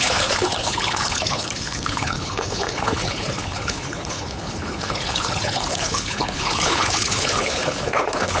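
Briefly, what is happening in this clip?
Water pouring and dripping off plastic toy cars lifted out of a swimming pool, with small splashes and trickles throughout.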